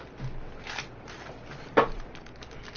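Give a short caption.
Foil wrapper of a Panini Clearly Donruss football card pack being torn open and handled by hand: faint, scattered crinkles and short tearing crackles.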